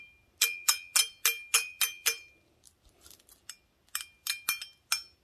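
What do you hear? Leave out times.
Large glass beer stein tapped with wooden toothpicks: sharp clinks that each ring briefly at the same bright pitch.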